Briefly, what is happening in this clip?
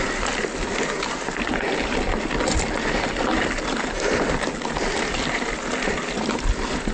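Mountain bike riding uphill on a stony dirt track: steady rolling crunch of the tyres over gravel, broken by many small clicks and knocks from stones and the bike's rattle.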